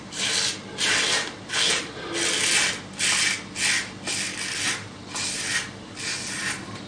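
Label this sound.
safety razor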